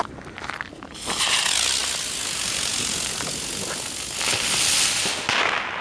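Firecrackers: a few sharp pops, then burning pyrotechnics hissing and crackling loudly for about four seconds, broken by a sharp bang about five seconds in.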